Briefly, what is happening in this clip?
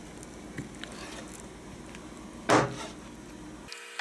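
Large kitchen knife chopping and cutting through raw chicken pieces on a plastic cutting board: a run of irregular sharp knocks.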